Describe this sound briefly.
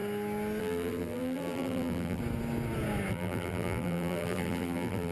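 1997 Arctic Cat ZR 440 snowmobile's two-stroke twin engine running under way, its revs rising and falling repeatedly with the throttle.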